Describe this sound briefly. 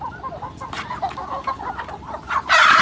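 A flock of hens clucking continuously while they feed, many short calls overlapping.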